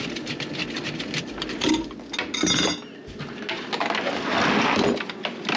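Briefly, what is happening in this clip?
Knocks and clatter of things being handled under a kitchen sink.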